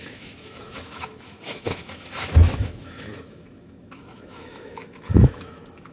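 Paper wrapping rustling and crinkling as it is pulled off a rolled sheet of thin copper, with a dull handling bump about two and a half seconds in and another about five seconds in.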